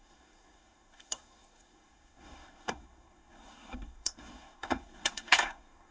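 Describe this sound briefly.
Scattered metallic clicks and light knocks of an Atlas 10-inch lathe's cross-slide feed lever and handwheel parts being fitted and worked by hand.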